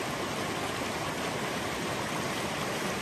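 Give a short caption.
Snowmelt mountain creek running high, its water rushing and foaming over rocks close by.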